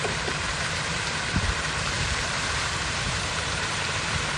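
Wind buffeting the microphone over a steady rush of water from a pond's spray fountain, with one stronger gust about one and a half seconds in.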